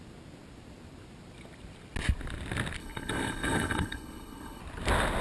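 Water splashing and sloshing around a kayak, starting suddenly a little over one and a half seconds in after near quiet, with one sharp knock about three and a half seconds in as the loudest sound. The splashing grows louder near the end.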